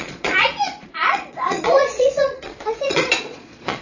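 Serving spoons and a slotted spatula clinking and scraping against a plate and bowls as popcorn is scooped up, in short irregular clatters. Children's voices and exclamations come in and out over it.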